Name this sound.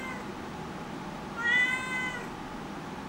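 cat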